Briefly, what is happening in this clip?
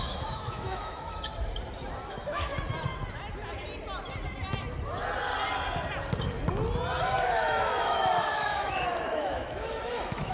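Indoor volleyball play in a large hall: players' voices calling out and chatting, with the ball being struck and bouncing on the hardwood floor.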